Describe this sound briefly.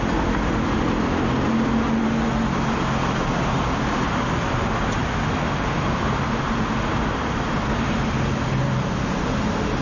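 Steady road traffic: cars running past on a busy multi-lane road, a continuous mix of engine hum and tyre noise.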